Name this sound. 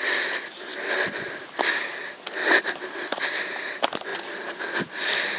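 breathing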